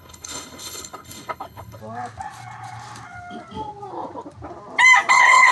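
A rooster crows loudly starting about five seconds in, a long pitched call that carries on past the end. Before it there are fainter, drawn-out fowl calls.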